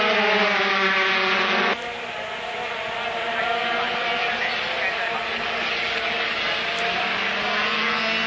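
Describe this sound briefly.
A pack of 125cc single-cylinder two-stroke Grand Prix racing motorcycles (Honda RS125 and Yamaha TZ125) running at high revs.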